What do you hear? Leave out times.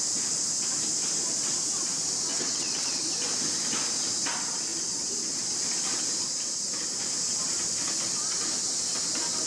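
Steady, high-pitched drone of insects singing in the trees, with faint scattered ticks and rustles underneath.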